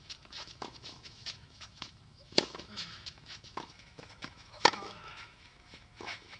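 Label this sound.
tennis racket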